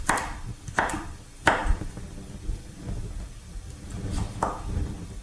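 Kitchen knife chopping vegetables on a wooden chopping board. Three sharp knocks come about two-thirds of a second apart, then a pause, then one more near the end.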